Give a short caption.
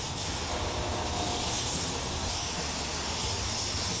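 Fuji gravity-feed spray gun hissing steadily as it sprays black paint, the hiss cutting out for a moment several times when the trigger is let go.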